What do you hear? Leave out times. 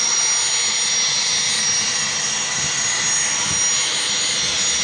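Steady jet-like rush with a thin high whine: the running sound of a Union Pacific 'Verandah' gas-turbine locomotive, reproduced for the model train.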